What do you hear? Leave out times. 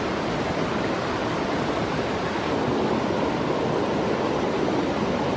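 Steady rushing of running water from a nearby stream.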